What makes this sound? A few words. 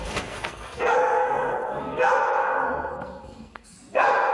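dog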